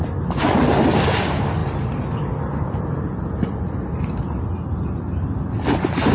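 Labrador retriever puppy leaping into a pond with a splash about a second in, then splashing back out of the water near the end, over a low wind rumble on the microphone.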